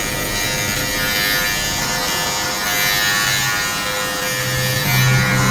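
Cordless battery hair clipper running steadily while trimming hair. A deeper hum comes in near the end.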